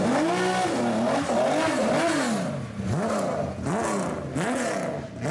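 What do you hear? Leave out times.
Several modified old Japanese cars with loud, open exhausts revving as they drive off one after another. The engine notes rise and fall in repeated blips.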